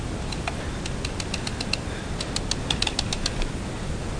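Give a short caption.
Paintball markers firing.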